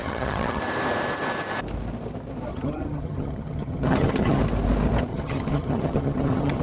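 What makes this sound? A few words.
truck engine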